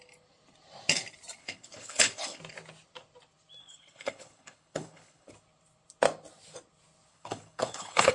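Parts of a cut-open Fram oil filter being handled and fitted back into its steel can: irregular light metallic clinks and knocks, a few more close together near the end.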